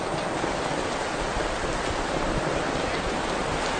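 Steady rain falling, an even hiss of water.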